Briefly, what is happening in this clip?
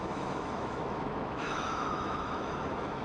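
Steady road and engine noise inside a moving car's cabin.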